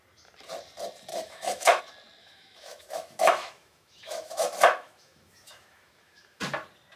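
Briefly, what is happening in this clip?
Kitchen knife slicing kernels off tender ears of corn on a wooden cutting board.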